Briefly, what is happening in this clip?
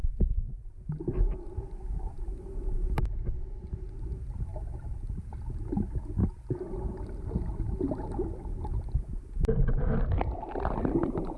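Water sloshing and gurgling as heard by an underwater camera: a muffled low rumble that swells and fades, with bubbling and scattered small clicks.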